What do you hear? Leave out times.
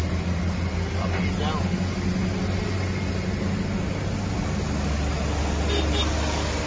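Car interior noise while driving on a wet road in rain: a steady low engine and tyre drone.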